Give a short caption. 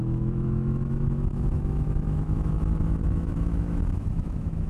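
2009 Yamaha VMax's V4 engine accelerating on part throttle at highway speed.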